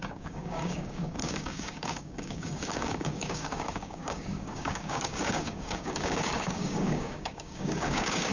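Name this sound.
paper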